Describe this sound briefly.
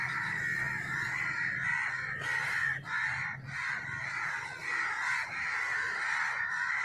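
A dense chorus of many birds calling at once, continuous and unbroken.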